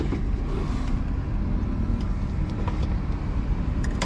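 Portable generator running steadily as it powers the portable air conditioner cooling the truck's cab. A few light clicks come near the end.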